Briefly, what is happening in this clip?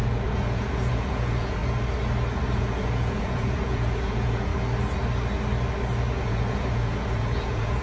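Steady low hum and hiss of background room noise, with a few faint high ticks.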